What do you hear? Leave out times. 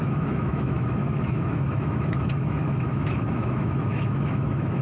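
Steady cabin noise of an Airbus A330-300 airliner in cruise: an even rush of airflow and engine noise.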